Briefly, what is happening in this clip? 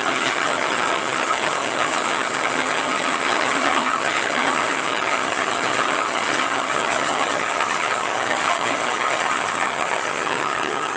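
Engine-driven areca nut cracking machine running steadily, its small engine going with the rattle of nuts being cracked as they are fed through.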